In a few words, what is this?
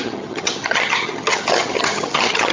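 candy wrapper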